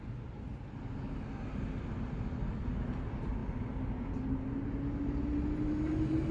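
Low steady rumble of a vehicle engine, with a hum that rises slowly in pitch and grows gradually louder.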